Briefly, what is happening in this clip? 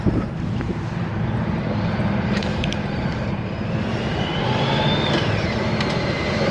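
A motorcycle engine running steadily.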